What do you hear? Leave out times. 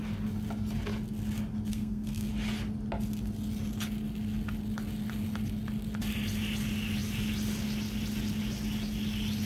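Scattered light taps and scrapes of a wooden spatula on the non-stick plate of an electric crepe maker as a crepe is folded over, above a steady low hum.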